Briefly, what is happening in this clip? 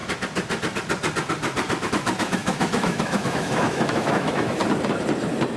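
Steam train passing.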